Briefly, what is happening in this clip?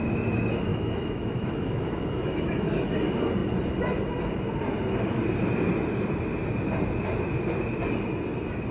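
R160 subway cars rolling past at close range in an underground station, a steady rumbling run of steel wheels on rail.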